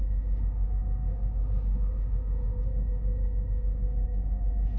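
Interior running noise of an LNER Class 801 Azuma electric train at speed: a steady low rumble with a steady whine of several tones over it.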